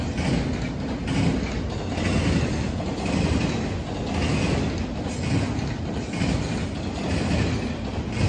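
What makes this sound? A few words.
freight train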